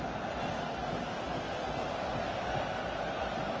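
Steady stadium crowd noise from the stands during live play.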